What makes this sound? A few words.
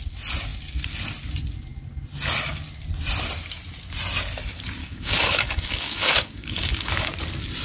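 broom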